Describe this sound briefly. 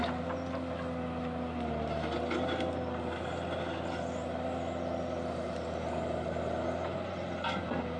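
Valmet forestry harvester's diesel engine and hydraulics running steadily.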